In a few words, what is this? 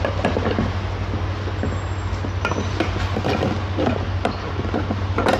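food processor bowl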